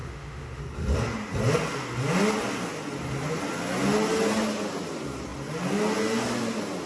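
Ski-Doo Gen5 850 E-TEC Turbo two-stroke snowmobile engine on its stock exhaust can, blipped three times, the pitch rising and falling with each rev. It is a totally cold start still in warm-up mode, so it doesn't open right up, and it sounds pretty quiet through the stock can.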